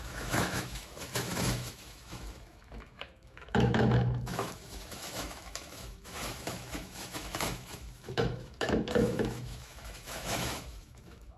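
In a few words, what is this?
plastic wrapping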